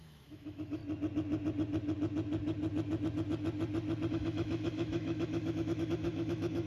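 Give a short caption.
Pulling tractor's engine running flat out under load as it drags the weight sled, its pitch sagging and rising.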